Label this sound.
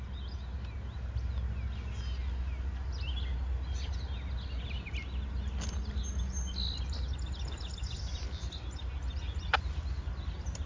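locomotive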